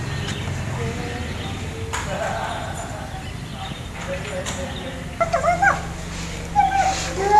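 A cat meowing three times in the second half: short calls that bend in pitch, over a low steady hum.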